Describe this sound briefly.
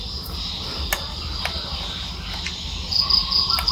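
Crickets trilling steadily.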